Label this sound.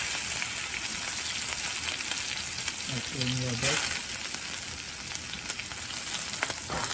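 frying food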